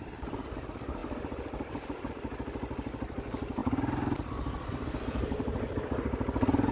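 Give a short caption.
Motorcycle engine running as the bike rides along a dirt road, heard from on board, with a fast steady firing beat.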